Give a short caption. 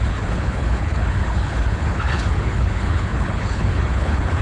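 Train cars rolling past, a steady low rumble of wheels on rail.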